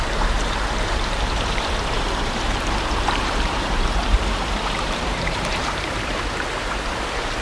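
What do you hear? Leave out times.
Shallow river water flowing steadily over rocks and boulders.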